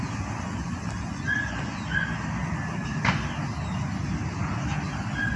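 Outdoor ambience: a steady low rumble, with short whistled bird calls of a single pitch repeating every second or so, and one sharp click a little past halfway.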